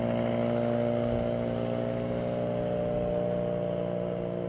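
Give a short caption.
Paramotor engine droning in flight, its pitch dipping and rising several times as the throttle is worked.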